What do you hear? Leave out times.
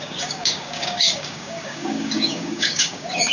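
Rainbow lorikeet scuffling and flapping on a cage floor while playing with a plastic toothbrush: irregular sharp knocks, clatters and scrapes of the brush and the bird's feet and wings against the floor, with feather rustling.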